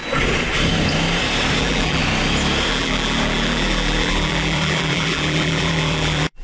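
DeWalt cordless reciprocating saw running steadily as its blade cuts through ceiling drywall, then cutting off suddenly near the end.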